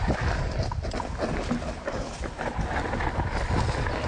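Wind buffeting the microphone of a mountain bike's on-board camera on a fast descent of a rough dirt trail, with tyre noise and many small knocks and rattles from the bike over the bumps.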